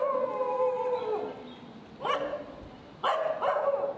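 A dog howling in one long drawn-out call that sinks slightly in pitch, then a shorter call about two seconds in and a burst of howling barks near the end.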